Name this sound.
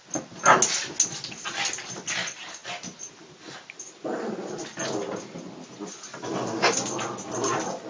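dog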